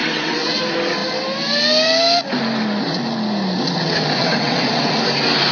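Open-cockpit sports prototype race car accelerating hard away from a standing start. Its engine note climbs steadily for about two and a half seconds, cuts off sharply for an upshift, then picks up at a lower pitch that drops and fades as the car pulls away.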